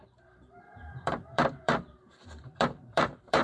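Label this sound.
chicken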